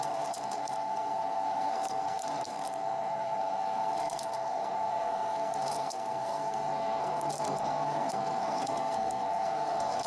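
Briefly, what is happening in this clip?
Maja flake ice machine running with a steady whine, over irregular crackling and clicking as ice is scraped off the freezing drum and the flakes break and fall.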